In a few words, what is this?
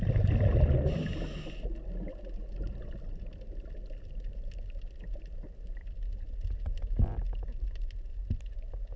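scuba regulator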